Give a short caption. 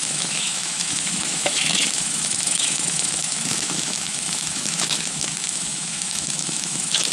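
Small campfire of dry sticks crackling, with irregular sharp pops and snaps throughout.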